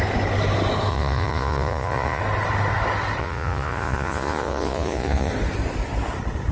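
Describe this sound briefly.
City bus driving past.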